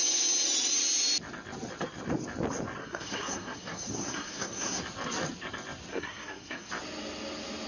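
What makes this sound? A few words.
power tool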